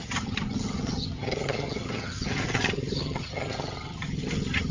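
Cheetah purring close by: a steady low rumble that runs in stretches of about a second, with short breaks as it breathes in and out.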